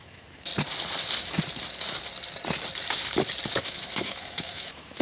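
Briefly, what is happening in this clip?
Rustling with light clicks and snaps of sticks and poles being handled.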